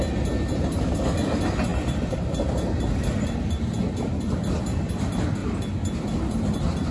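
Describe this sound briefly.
Freight cars of a mixed freight train rolling past at a grade crossing: a steady rumble of steel wheels on rail, with clickety-clack as the wheels pass over the joints.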